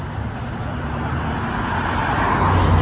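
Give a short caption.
Road traffic on a city street: cars passing, with a steady low engine drone underneath.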